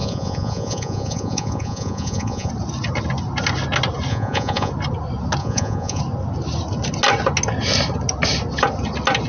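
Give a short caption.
Hand tools clinking and knocking on metal parts during work on a car engine: scattered sharp clicks and clinks.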